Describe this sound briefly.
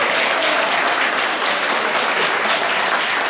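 Audience applauding steadily after a violin and piano performance ends.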